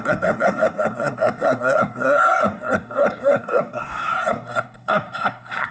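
Kitten giving a rapid string of short, high mews, about four a second, each dropping in pitch, with two longer drawn-out cries in the middle.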